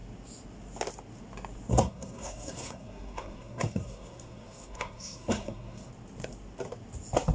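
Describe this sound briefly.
Irregular clicks, taps and knocks of boxed items being handled and set into a cardboard carton.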